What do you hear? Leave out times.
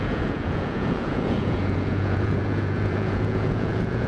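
Honda CG Titan motorcycle's single-cylinder engine running at steady cruising speed, under heavy wind rush on a helmet-mounted camera.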